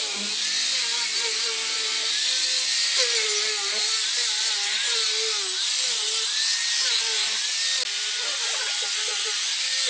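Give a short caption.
Handheld corded power tools working pine. First a motor whirring with its pitch wavering under load.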